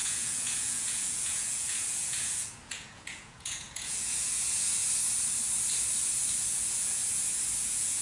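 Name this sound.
spray can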